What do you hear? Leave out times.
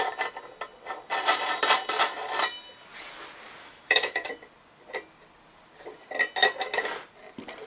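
Metal clinking and rattling from a wrench working the spindle nut of a power hone while a diamond disc is fitted and tightened. It comes in several short bursts of clatter, with a bright metallic ring in some of them.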